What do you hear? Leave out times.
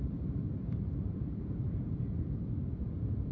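Airliner cabin noise during the climb after takeoff: a steady, low rumble of engines and rushing air heard from inside the cabin, unchanging throughout.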